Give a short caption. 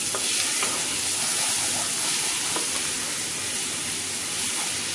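Minced garlic and cumin seeds sizzling in hot oil in a frying pan as a tadka, stirred with a wooden spatula.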